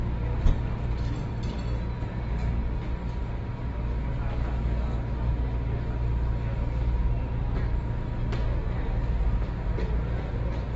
in the Station hall, Sony PCM d50+ Soundman OKM II
Zhongli City, Taoyuan County, Taiwan, 16 September